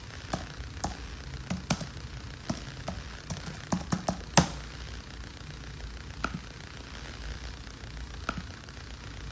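Irregular light taps and clicks from someone working a computer or phone, about a dozen over ten seconds, the loudest a little under four and a half seconds in, over a faint low room hum.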